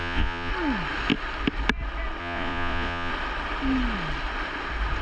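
Fast, high river water rushing steadily, with several sharp knocks, four in the first two seconds and one near the end.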